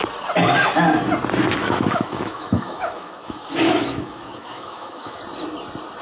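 Baby crocodiles giving short calls in scattered bursts. The loudest burst comes about half a second in and another near four seconds, with faint high chirps in between.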